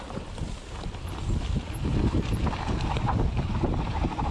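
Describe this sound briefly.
Mountain bike riding fast down a rough dirt trail: tyres rumbling over dirt and rocks, with a constant clatter of knocks and rattles from the bike, and wind buffeting the microphone.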